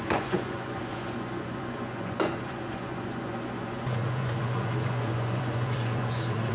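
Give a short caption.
Sliced onion and tomato sizzling in a frying pan while being stirred with chopsticks.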